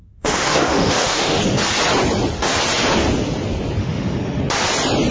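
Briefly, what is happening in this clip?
Rockets launching from a multiple rocket launcher mounted on a pickup truck.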